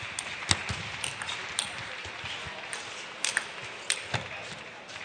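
Table tennis ball clicking off bats and the table in a rally, a sharp tick about every half second, then a few scattered clicks later on. A steady hiss of hall noise lies underneath.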